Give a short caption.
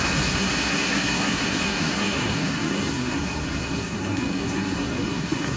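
Steady hum of a suburban electric train standing at a station platform, with a few level tones.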